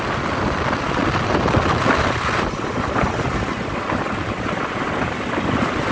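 Steady rushing wind noise on the microphone mixed with road noise from a moving vehicle.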